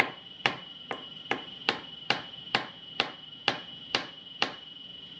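A crayon tapped hard again and again on paper laid on a wooden table: about a dozen sharp knocks, about two a second, that stop a little after four seconds in.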